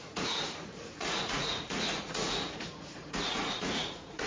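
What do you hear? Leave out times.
Boxing-gloved punches landing on a hanging heavy punching bag, thrown in quick combinations of several hits with short pauses between them.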